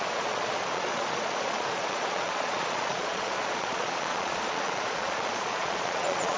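Steady rush of a rocky river running over stones and rapids. Near the end, a short run of about five quick, high falling whistles sounds over it.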